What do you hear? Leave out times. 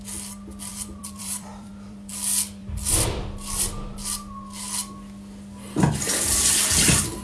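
Straight razor scraping through two-day stubble on the neck and face in quick runs of short strokes.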